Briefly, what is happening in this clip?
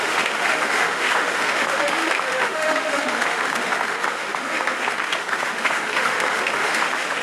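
Large crowd applauding steadily, with voices mixed into the clapping.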